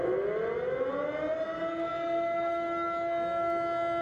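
Warning siren winding up, its pitch rising for about two seconds and then holding one steady tone. It is sounded before the launch of the three-shaku (shōsanjakudama) shell.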